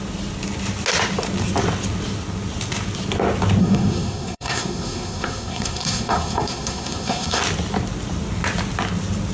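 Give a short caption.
Lumps of reformed gym chalk crushed and crumbled by hand, giving a gritty crunching with scattered sharper cracks as pieces break.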